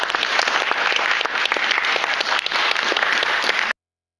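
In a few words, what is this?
applause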